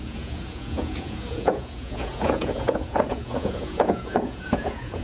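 Hands handling wires, small driving-light units and their cardboard box: a quick irregular run of small clicks, taps and knocks over a steady hiss.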